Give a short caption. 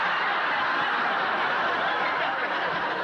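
Studio audience laughing, a sustained crowd laugh at a joke.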